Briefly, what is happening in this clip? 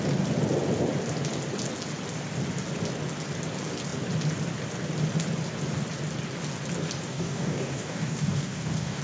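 Steady rain falling with rolling thunder, the low rumbles swelling and easing several times.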